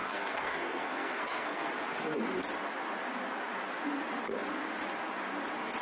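Cardboard packaging being handled and worked open by hand: scattered soft clicks and rustles, with one sharper tap about four and a half seconds in.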